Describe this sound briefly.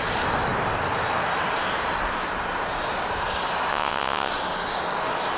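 Airbus A350-900's Rolls-Royce Trent XWB turbofans at takeoff power as the jet rolls down the runway and lifts off.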